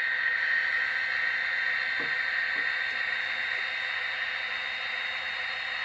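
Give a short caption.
HO-scale model diesel locomotive and covered hopper cars running along the layout's track, a steady whirring hum with a high, even tone.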